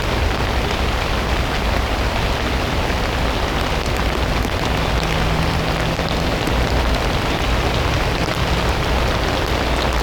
Lithuania, Utena, raining stops
binaural mics burried in the grass